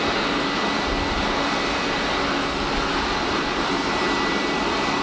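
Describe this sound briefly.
Boeing 747-8F freighter's four GEnx turbofan jet engines running steadily as the jumbo jet taxis past, a continuous rush with a steady whine.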